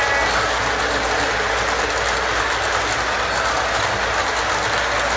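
Model train freight cars rolling past on the track: a steady running hiss from the wheels, with faint clicking as they cross the rail joints. A held multi-tone sound dies away about half a second in.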